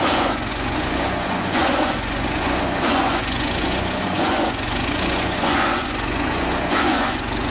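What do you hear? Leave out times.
Lumag Rambo HC15 petrol wood chipper with its 15 hp engine running steadily.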